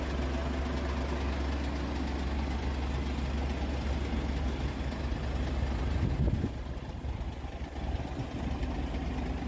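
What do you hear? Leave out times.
Mercedes-Benz Sprinter 514 CDI's four-cylinder diesel engine idling steadily.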